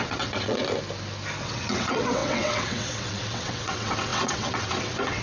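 Onion pakoras deep-frying in hot oil in a kadhai, with a steady sizzle. A slotted steel spatula scrapes and clinks against the pan in several short clusters as the fried pakoras are scooped out.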